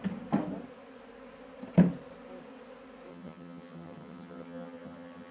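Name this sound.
honeybees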